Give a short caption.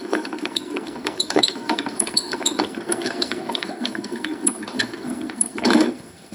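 Spellbinders Grand Calibur hand-cranked die-cutting and embossing machine being cranked, its gearing clicking rapidly over a low rumble as the plate sandwich rolls through to emboss a die-cut card.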